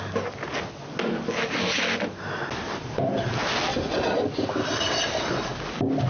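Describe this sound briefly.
Earthenware dishes being handled on a wooden shelf: a few sharp knocks and clatters with rubbing and scraping between them.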